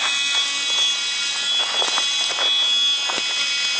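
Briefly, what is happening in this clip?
Milling machine spindle running as an end mill faces off the tops of two cast model steam engine cylinders in a vise. The motor whine is steady and high.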